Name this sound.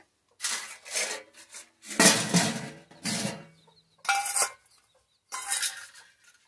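chicken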